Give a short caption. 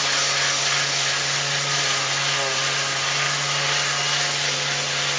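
Makita belt sander running steadily across an epoxy-and-wood slab.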